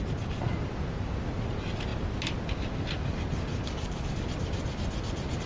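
Cotton bud wetted with enamel thinners rubbing over a plastic model wagon panel, a faint scrubbing as a printed transfer is wiped off, with a single light click about two seconds in.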